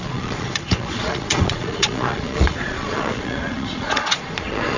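Scattered faint clicks and light knocks, about eight over a few seconds, over low room noise: handling noise of a handheld camera being moved around.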